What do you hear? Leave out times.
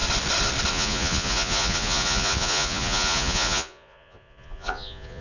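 Skil and Milwaukee brushless impact drivers hammering lag screws into a wooden beam, a loud, rapid, steady clatter of impacts.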